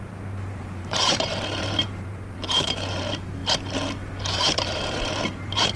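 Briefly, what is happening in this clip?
Desk telephone being dialed.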